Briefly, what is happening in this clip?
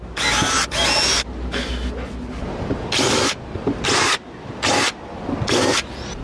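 Power drill boring small holes into the top of a wooden speaker box, in short bursts.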